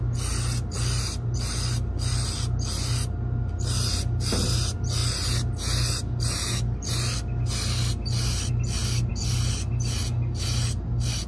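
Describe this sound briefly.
Aerosol spray-paint can spraying copper-orange paint into a clear plastic RC truck body.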